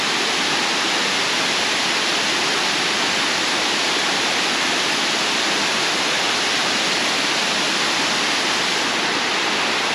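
Steady rush of a tall waterfall and the shallow stream with small rapids below it, an even hiss of falling and running water.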